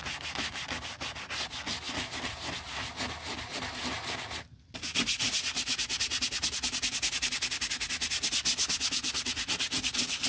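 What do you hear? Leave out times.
Bristle brush scrubbing a foamy, soap-lathered shoe insole in quick repeated back-and-forth strokes.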